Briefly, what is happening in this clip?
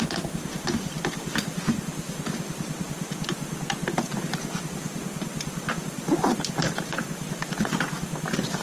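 Hands fitting a gel recoil pad onto the polymer buttstock of a Benelli Supernova shotgun: irregular clicks, taps and knocks of rubber and plastic as the pad is worked and pressed onto the stock.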